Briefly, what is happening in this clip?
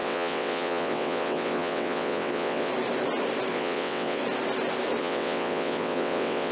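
Wind rushing over the microphone of a Honda NC700 motorcycle at expressway speed, with the bike's 670 cc parallel-twin engine humming steadily underneath.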